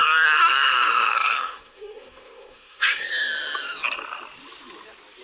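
Lions snarling over a kill: a harsh, wavering snarl lasting nearly two seconds, then a second, shorter one that breaks out suddenly about three seconds in.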